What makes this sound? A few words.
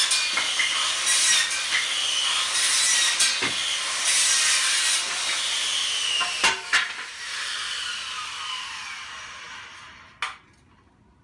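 circular saw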